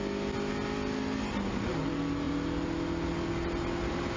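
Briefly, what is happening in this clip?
A Spec Miata's 1.6-litre four-cylinder engine under hard acceleration.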